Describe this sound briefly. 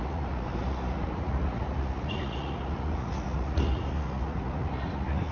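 Downtown street traffic with heavy vehicles.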